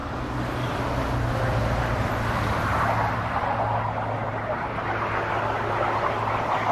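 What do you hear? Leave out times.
Street traffic noise.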